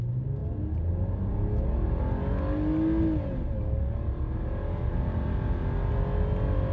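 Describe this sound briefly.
BMW E46 330Ci's stock 231 hp 3.0-litre inline-six at full throttle, heard from inside the cabin, accelerating from a standstill up through the gears. The engine note climbs in each gear and drops at each upshift, the gears lasting longer as speed builds, with road and wind rumble growing underneath.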